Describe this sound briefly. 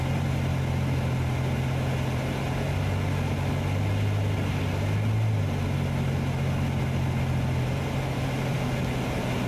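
Inside a car's cabin at highway speed: a steady engine and tyre drone, with tyres running on a wet, slushy road. The low hum shifts in pitch several times.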